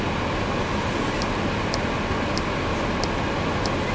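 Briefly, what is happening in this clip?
Double-decker bus's engine and gearbox running on the move, heard from on board: a steady drone with road noise.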